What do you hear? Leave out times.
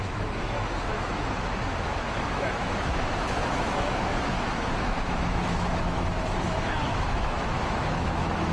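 Steady road traffic noise from passing vehicles, with faint indistinct voices underneath.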